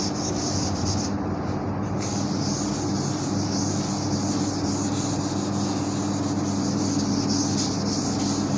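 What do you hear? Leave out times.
A blackboard duster wiping chalk off a chalkboard in continuous scrubbing strokes.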